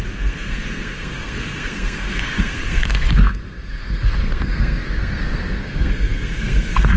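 Whitewater rapids rushing loudly around a kayak, with water and spray hitting the head-mounted camera. The rush drops away briefly about three and a half seconds in, and there are sharp splashes around three seconds and again near the end.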